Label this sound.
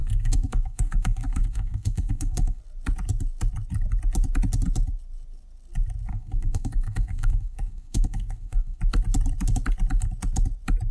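computer keyboard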